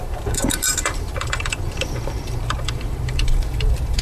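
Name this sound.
bolts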